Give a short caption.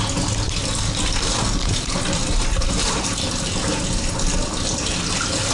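A steady rushing noise, water-like, with a low hum under it and a few scattered clicks and knocks.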